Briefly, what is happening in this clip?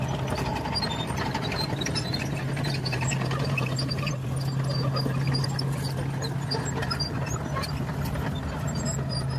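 Caterpillar excavator scarifying an old DBST asphalt road surface: the bucket scrapes and cracks the bitumen layer in irregular bursts of knocks and grinding over the diesel engine.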